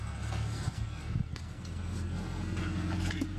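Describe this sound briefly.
A motor engine running steadily at a low pitch that shifts a few times, with scattered clicks and knocks over it.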